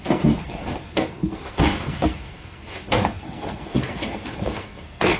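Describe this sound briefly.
Shirts being handled and laid out: irregular fabric rustling and shuffling with a few sharp knocks.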